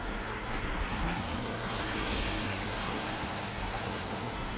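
Wind buffeting the microphone and road rumble from a moving vehicle. A motor scooter passes close by about halfway through and pulls ahead, its small engine faintly heard.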